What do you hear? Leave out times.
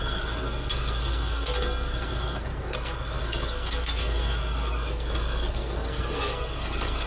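A fishing boat's engine runs steadily while longline gear pays out over the stern.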